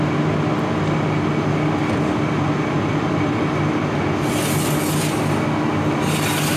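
Steady mechanical hum of commercial kitchen machinery, with two short hissing noises about four and a half and six and a half seconds in.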